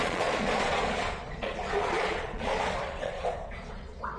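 Water splashing and sloshing as people wade and grope through shallow water inside a brick-lined tunnel. It starts suddenly, is loudest in the first second, then comes in uneven surges.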